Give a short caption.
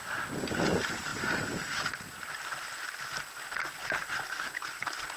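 Mountain bike rolling over a grass and dirt trail, heard from a camera on the rider: a low rumble of tyres and frame rattle.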